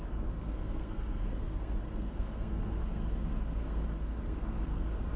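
VW Caddy van driving: a steady low rumble of engine and tyre noise on the road.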